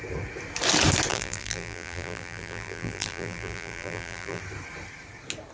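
A short crackle of a clear plastic salad-greens container being handled, about half a second in, followed by a few faint ticks in a quiet room.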